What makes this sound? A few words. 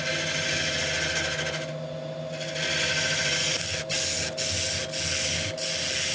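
wood lathe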